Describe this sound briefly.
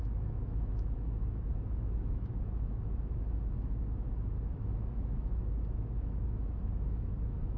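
Steady low rumble of road and engine noise inside a moving car's cabin, even throughout with a few faint ticks.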